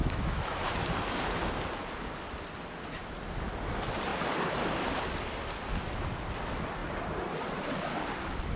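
Sea surf washing in, a steady hiss that swells and eases, peaking about half a second in and again about four and a half seconds in, with some wind rumble on the microphone.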